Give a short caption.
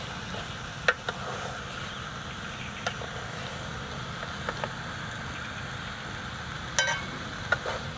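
A long wooden stirring stick knocking and scraping in a metal cooking pot, with scattered sharp clicks over a steady background hiss and low rumble.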